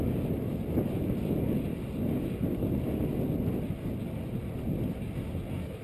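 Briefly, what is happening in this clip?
Wind buffeting the microphone of a chest-mounted GoPro on a moving mountain bike: a loud, muffled rumble that keeps swelling and easing, mixed with tyre noise on pavement.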